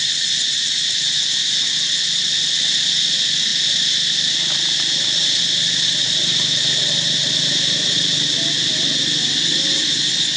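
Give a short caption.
Steady, high-pitched chorus of buzzing insects, holding an even level without a break.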